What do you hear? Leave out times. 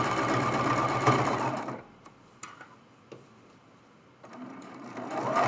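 Sewing machine running steadily as it free-motion quilts loops through a layered mug rug.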